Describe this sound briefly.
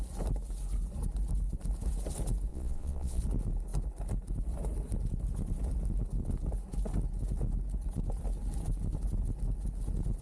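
Full-suspension mountain bike riding downhill on a dirt trail over fallen leaves: tyres rumbling over the ground while the bike rattles with a constant run of small knocks from bumps.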